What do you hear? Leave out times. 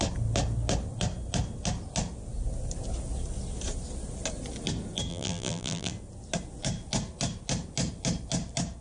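Hand hammer striking a piece of sheet metal laid on a flat metal plate.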